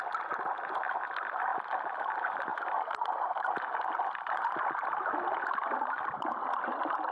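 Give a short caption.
Muffled underwater noise picked up through a camera's waterproof housing.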